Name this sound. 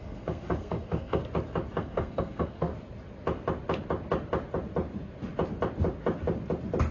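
knife chopping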